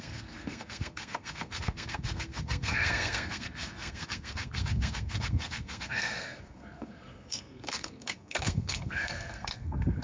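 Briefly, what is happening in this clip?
Rubber tyre and a steel tyre lever being worked against an alloy wheel rim to break the bead by hand: rubbing and scraping, broken by irregular sharp knocks and clicks.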